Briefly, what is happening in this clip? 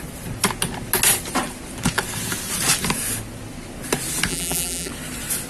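A scatter of light clicks and taps, irregular like typing.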